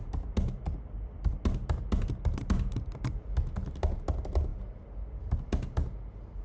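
Typing on a computer keyboard: a quick, uneven run of keystroke clicks, thinning out for a moment in the middle before picking up again.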